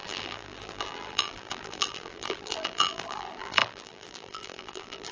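Close-up eating at a table: chewing and mouth noises with many small sharp clicks, and a spoon clinking against a glass cup, loudest about three and four seconds in.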